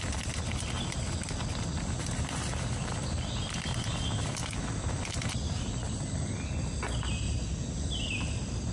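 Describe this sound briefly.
Outdoor campsite ambience: insects buzzing steadily under a low rumble.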